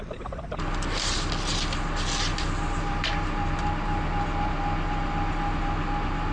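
Steady engine hum with a held whine from the telehandler holding the beam, starting about half a second in, with light rustling and clicking as a tape measure is handled against the beam and one sharp click about three seconds in.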